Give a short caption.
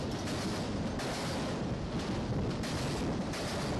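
Autorack freight cars rolling past at speed close by: a loud, steady rumble and clatter of steel wheels on the rails.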